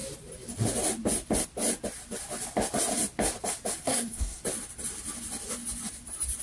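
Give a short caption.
Drawing strokes scratching on sketchbook paper, in quick uneven runs with short pauses, faint.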